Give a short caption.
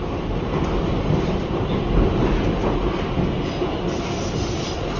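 Stockholm metro (tunnelbana) train running on the track, heard from inside the passenger car.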